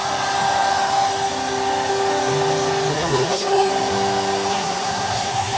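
Hair dryer running steadily, drying a dog's wet fur.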